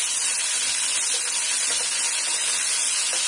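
Chopped onions, whole spices and ginger-garlic paste sizzling in hot oil in a non-stick frying pan as they are stirred with a spatula: a steady frying hiss.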